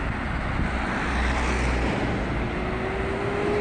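City street traffic: cars going by with engine rumble and tyre noise, one passing closest about halfway through. A faint rising whine joins in the second half.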